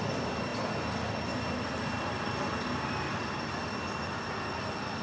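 Steady outdoor drone: a constant high-pitched insect buzz, typical of cicadas, over an even rushing noise.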